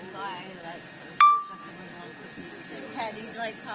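One loud, sharp clink about one and a half seconds in, ringing briefly before it fades, over faint background chatter of voices.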